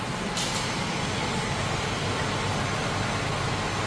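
Steady low rumbling background noise of a shop interior, with a faint brief hiss about half a second in.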